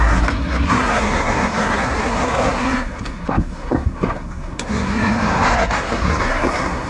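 Sheet vinyl flooring being cut and handled: a scraping, rustling noise with a few sharp knocks around the middle.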